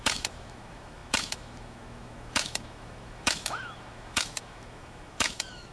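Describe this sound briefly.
Suppressed .22 LR semi-automatic fire from a Calico M-100 rifle with a SilencerCo Sparrow 22 suppressor.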